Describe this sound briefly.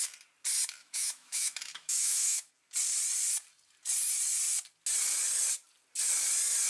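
Sandpaper rubbed by hand against a part in repeated back-and-forth strokes.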